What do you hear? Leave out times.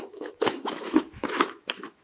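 Clicks and knocks as the blender jar is handled and fitted onto its base.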